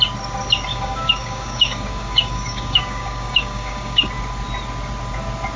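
Downy eagle chick calling: eight short, high-pitched cheeps that each slide downward, about two a second, stopping after about four seconds.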